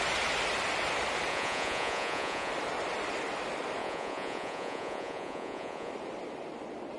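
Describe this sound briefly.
A steady rushing noise, without tone or rhythm, that fades slowly.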